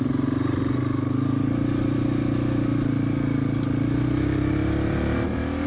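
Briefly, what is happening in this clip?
Dirt bike engine running under way, its pitch climbing and dropping repeatedly as the rider opens and eases off the throttle.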